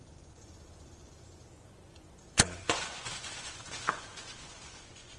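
A bow shot at a deer: a sharp crack from the bow string about two seconds in, a second crack a third of a second later as the arrow hits the buck, then a second or two of rustling and crashing as the deer runs off through the brush.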